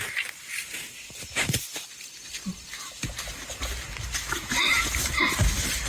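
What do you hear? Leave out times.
A foal and a pony moving about on sand.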